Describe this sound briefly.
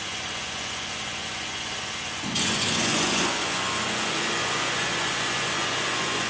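Homemade bandsaw mill's small engine idling steadily, with a few sharp knocks as the heavy squared spruce beam is turned and set on the mill's track.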